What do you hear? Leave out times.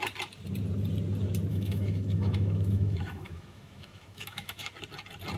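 A knife sawing and scraping through crisp grilled sandwich toast onto a plastic cutting board, with crackly rasping in several bouts.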